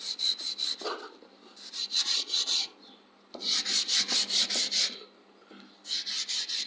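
Flat hand file rasping on a wooden hammer handle in quick back-and-forth strokes, about six a second, in four runs with short pauses between.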